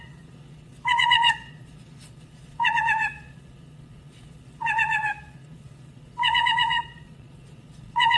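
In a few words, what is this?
parrot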